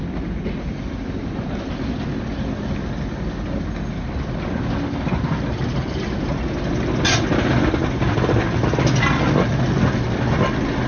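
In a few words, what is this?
diesel shunter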